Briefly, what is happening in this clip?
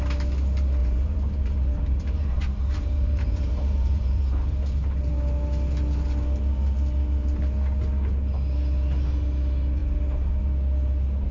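Kobelco SK210 excavator's diesel engine running steadily at working speed, a deep drone with higher tones that rise and fall as the machine works, and a few scattered knocks and scrapes.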